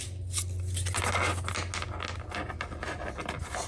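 Foil Pokémon booster pack wrapper crinkling and tearing as it is opened, with cards being handled: a string of sharp crackles and clicks.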